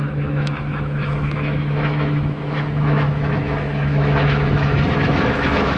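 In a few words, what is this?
propeller aircraft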